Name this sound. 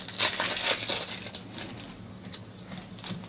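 card pack wrapper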